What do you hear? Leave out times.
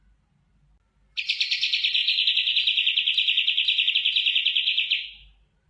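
Kapas tembak songbird singing its rapid buzzy trill.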